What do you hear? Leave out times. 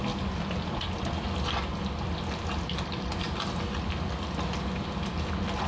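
Butter chicken gravy simmering and bubbling in a pan on a gas stove, under a steady low rush, with a silicone spatula stirring and scraping the pan now and then.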